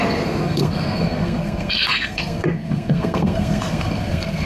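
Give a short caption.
A young cat meowing several times in protest while it is being bathed, with small splashes of water.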